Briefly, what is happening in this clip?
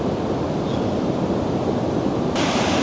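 Ocean surf washing on a beach, a steady rushing noise.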